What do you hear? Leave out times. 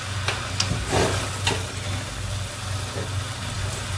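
Rice noodles and vegetables being tossed and stirred in a stainless steel pot, with a faint sizzle under the stirring and a few short knocks of the utensil against the pot.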